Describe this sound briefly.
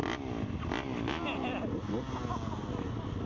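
Several motocross bikes running at close range, loud and steady, with the throttles blipped up and down now and then.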